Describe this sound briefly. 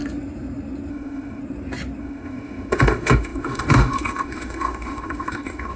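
Coffee trickling from a Mr. Coffee 12-cup coffee maker's brew basket into a stainless steel mug, over a steady low hum from the machine.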